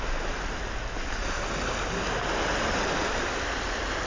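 Ocean surf breaking and washing up a sandy beach, with wind buffeting the microphone; the wash is louder for the first two seconds and then eases off a little.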